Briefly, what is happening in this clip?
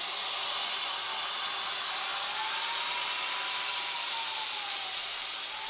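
CNC plasma cutter (Unimig Razor Cut 45) cutting steel plate.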